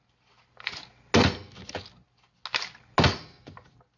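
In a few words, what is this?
plastic bottle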